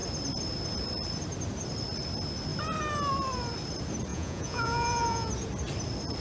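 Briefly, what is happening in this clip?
A cat meowing faintly: a string of short meows that fall in pitch, about nine in all.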